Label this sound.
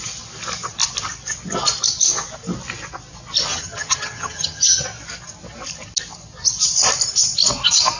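monkey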